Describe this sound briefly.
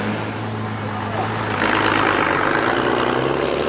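A motor vehicle's engine running with a steady low hum, growing gradually louder.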